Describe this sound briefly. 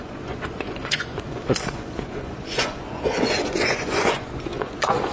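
Close-miked eating sounds: a person chewing seafood, with many irregular wet mouth clicks, smacks and soft crunches.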